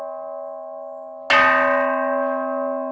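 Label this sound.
temple bell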